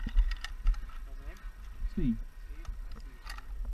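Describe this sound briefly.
Zipline trolley running along a steel cable.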